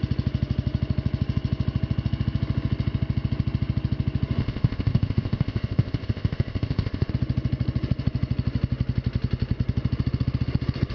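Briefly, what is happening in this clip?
2001 Royal Enfield Bullet 500's single-cylinder engine running with an even, pulsing beat, mostly at idle.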